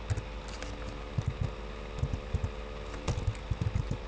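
Computer keyboard keys clicking at an irregular pace, about a dozen light clicks, over a steady low hum.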